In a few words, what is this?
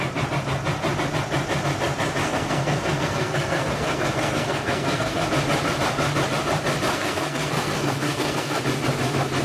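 steam locomotive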